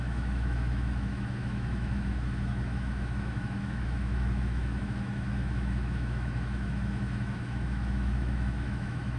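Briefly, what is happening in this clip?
KiHa 47 railcar's original DMF15HSA diesel engine idling while the train stands still, heard inside the passenger cabin.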